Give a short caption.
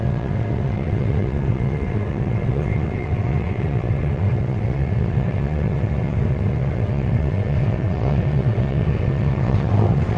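Shinkansen bullet train running at speed, heard from inside the passenger cabin: a steady low rumble with faint thin whining tones above it.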